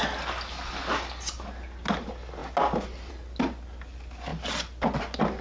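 Scattered clicks and metal knocks as the rear shock of a Honda CRF450 is worked loose inside the frame, the sharpest knock about two and a half seconds in, with a rustle at the start.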